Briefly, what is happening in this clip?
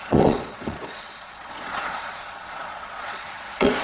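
Boiled penne being tipped into a tomato sauce and stirred with a steel spoon, sizzling gently.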